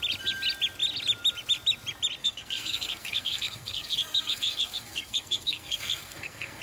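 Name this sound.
duckling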